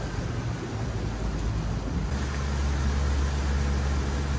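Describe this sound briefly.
Outboard motorboat under way: a steady engine drone whose pitch shifts a few times.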